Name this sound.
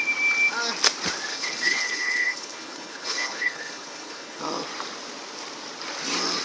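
river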